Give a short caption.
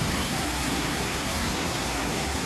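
Ryko Pulse touch-free car wash gantry spraying a car: a steady hiss of water and foam jets hitting the car and floor.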